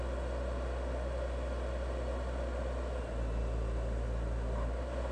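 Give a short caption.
Boat travel lift's engine and hydraulic drive running steadily while it holds a catamaran in its slings: a constant mechanical drone with several steady tones.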